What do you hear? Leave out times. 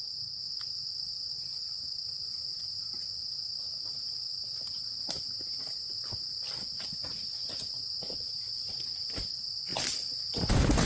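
Steady high-pitched insect drone with scattered faint clicks and snaps.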